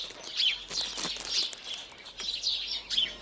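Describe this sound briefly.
Small birds chirping and twittering continuously, many short quick calls.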